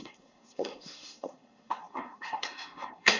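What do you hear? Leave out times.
Irregular knocks and clicks of handling as a cut-out foot piece is fitted onto the base of a painted figure board.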